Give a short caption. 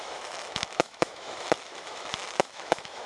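Fireworks display: aerial shells launching and bursting in quick, irregular succession.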